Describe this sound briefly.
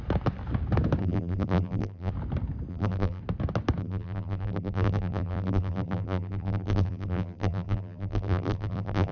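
Aerial fireworks barrage.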